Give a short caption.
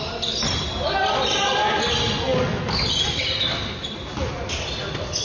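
Basketball game sounds in a gym: a ball bouncing on the court and players and spectators calling out, echoing in a large hall.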